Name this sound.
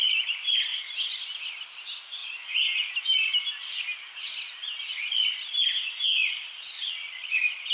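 birds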